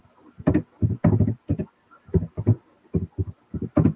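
Keystrokes on a computer keyboard: short, irregular taps, about three or four a second, as text is typed.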